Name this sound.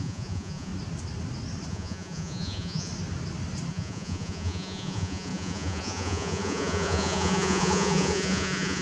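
vehicle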